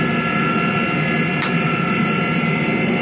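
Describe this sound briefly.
Gas-fired melting furnace's burner running steadily at full heat, with the silver charge in the crucible molten.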